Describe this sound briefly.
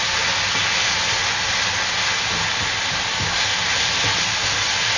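Ground beef and diced onions sizzling steadily in a nonstick frying pan, stirred and scraped with a wooden spatula. The mince is being sautéed only to a half-raw, half-cooked stage.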